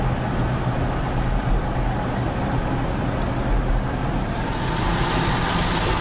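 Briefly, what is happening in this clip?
Cars driving past one after another: a low, steady engine hum.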